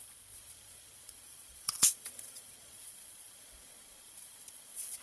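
Scissors snipping the corner off a thin chipboard strip: one sharp snip about one and a half seconds in, with a few faint clicks of handling around it.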